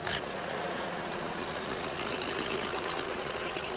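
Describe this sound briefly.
Engines of farm machinery, a truck-mounted hydraulic grapple crane and a tracked manure spreader, running steadily with the revs rising and falling as they work.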